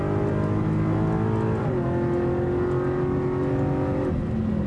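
Naturally aspirated 7-litre (427) V8 of a Cadillac CTS-V running at high revs under hard acceleration, heard from inside the cabin. The engine note holds high, dips slightly about two seconds in, holds again, and eases off near the end.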